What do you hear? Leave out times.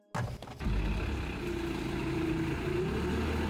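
Hyundai Starex van driving off.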